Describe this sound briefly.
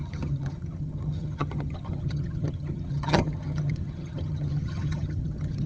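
Wind buffeting the microphone on a kayak at sea, with light rain ticking and small knocks from gear being handled.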